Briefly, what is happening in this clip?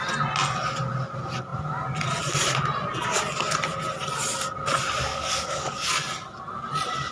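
Fabric rustling and scraping of a sewn cloth backpack being handled and turned over, in irregular brushes.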